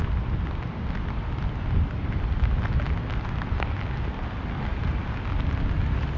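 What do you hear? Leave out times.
Rain falling on an umbrella held overhead: many small drop ticks over a steady hiss and a low rumble.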